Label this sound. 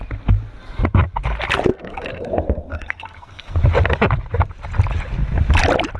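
water splashing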